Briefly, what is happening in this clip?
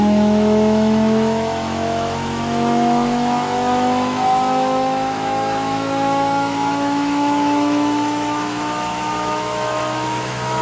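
Lamborghini Huracán Performante 5.2-litre V10 running on a chassis dyno, its pitch climbing slowly and steadily through one long pull.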